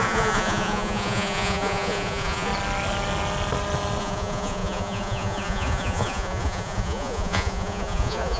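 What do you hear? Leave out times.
Distant buzz of an FPVraptor V2 RC glider's brushless motor and pusher propeller in flight.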